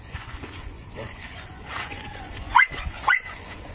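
A dog gives two short, high barks about half a second apart near the end, each rising in pitch. It is a baying bark, the kind a dog uses to hold game at bay.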